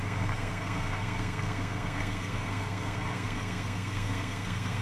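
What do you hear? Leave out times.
Engine running at a steady pitch while water rushes and sprays along the hull of a craft moving fast over the water.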